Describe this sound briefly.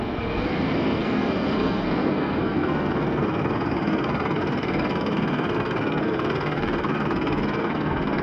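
Phoenix Rising suspended roller coaster train heard from a rider's seat: a steady mechanical rumble as it rolls out of the station and climbs the lift hill.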